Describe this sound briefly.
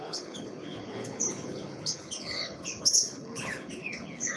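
Caged green-winged saltators (trinca-ferro) calling: a dense run of quick, sliding chirps, several birds overlapping.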